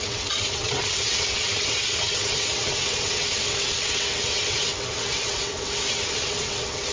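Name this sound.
frying pan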